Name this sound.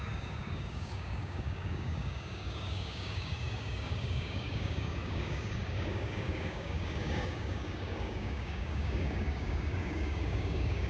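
jet engine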